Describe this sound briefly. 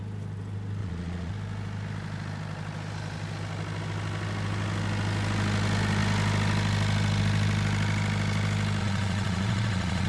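An 82 kVA diesel generator set running at a steady speed with an even hum.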